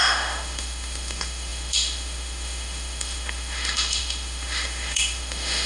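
A few faint computer clicks from mouse and keyboard, spaced irregularly, with the sharpest one about five seconds in, over a steady low electrical hum.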